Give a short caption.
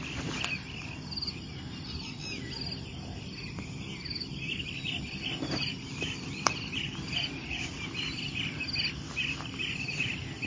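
Insects trilling steadily at a high pitch, with repeated short chirps over the drone and a low rumbling outdoor noise underneath.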